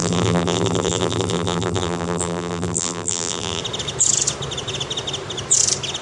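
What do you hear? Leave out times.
A flock of long-tailed tits calling.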